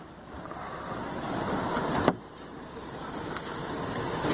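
Steady outdoor rumble like vehicle engines, slowly growing louder, broken about two seconds in by a sharp click and a sudden drop in level.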